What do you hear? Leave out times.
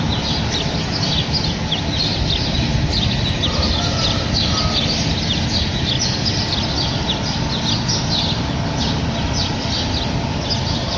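Steady rain, full of small rapid drop ticks, with birds chirping throughout and a few faint calls now and then. A low steady hum runs underneath.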